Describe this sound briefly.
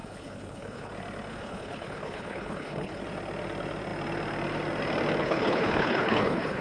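Farm tractor engine approaching and growing steadily louder.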